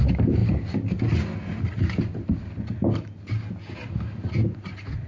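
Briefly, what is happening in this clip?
Labrador puppies scrambling and wrestling on bedding in a wooden box: scratching, rubbing and irregular knocks against the wooden walls.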